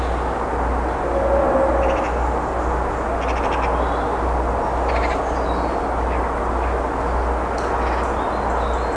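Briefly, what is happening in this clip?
Outdoor ambience of birds calling over a steady low rumble.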